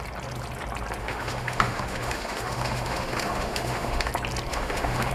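Beef stew in blended cilantro sauce and chicha de jora bubbling in a pot, with a wooden spoon stirring through it. It is cooking uncovered so the chicha's alcohol boils off. Many small pops over a steady low hum, growing gradually louder.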